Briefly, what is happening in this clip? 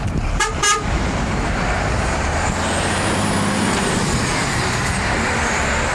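A Scania semi-truck hauling a shipping container drives past on a highway.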